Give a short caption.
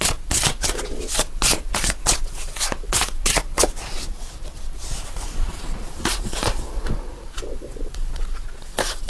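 A deck of tarot cards being shuffled by hand.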